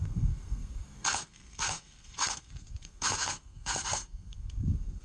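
Airsoft rifle firing about seven single shots at an uneven pace, a couple of them in quick pairs. A low rustling comes before the shots in the first second.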